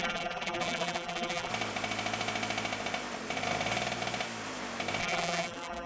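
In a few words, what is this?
engine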